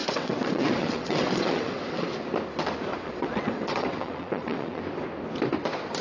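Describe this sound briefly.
Aerial fireworks bursting.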